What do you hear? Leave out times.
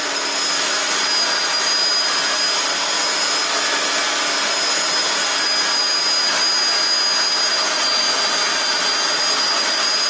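Kenwood electric meat mincer running loud and steady with a high motor whine, grinding fish into groundbait as they are pressed down the feed tube.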